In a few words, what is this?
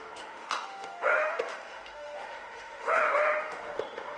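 dog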